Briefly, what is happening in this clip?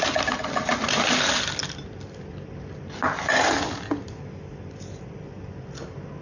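Thin, crisp purple sweet potato chips poured from a canister into a ceramic dish: scattered clicks.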